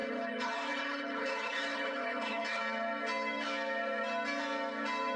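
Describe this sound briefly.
Church bells ringing a peal: several bells struck over and over, their long ringing tones overlapping.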